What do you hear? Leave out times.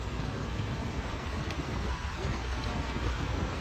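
Heavy rain and floodwater rushing through a street, a dense, steady wash of water noise with a low rumble underneath.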